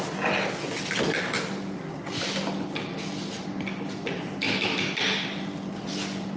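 Scattered scrapes, rustles and light knocks of small plastic toys being handled in a bin of play sand, over a steady low hum.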